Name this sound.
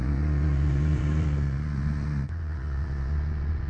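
utility vehicle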